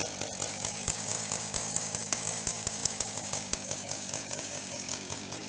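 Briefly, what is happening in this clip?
A small 63cc two-stroke engine on a stand-up gas scooter, idling steadily with a fast, even beat.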